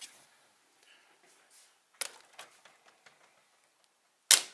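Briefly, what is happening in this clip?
Hard plastic action figures knocking against a model building and the tabletop street mat.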